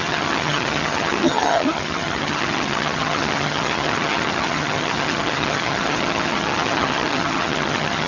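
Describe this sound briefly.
Shallow river rapids: water rushing and splashing steadily over rocks.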